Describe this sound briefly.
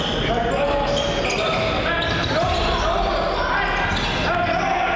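Live basketball game in a gym: voices of players and coaches calling out and echoing in the hall, with the ball bouncing on the hardwood court now and then.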